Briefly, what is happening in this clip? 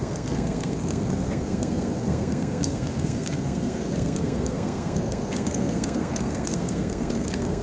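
Small fire of sticks and kindling burning, with faint scattered crackles and pops over a steady low hush.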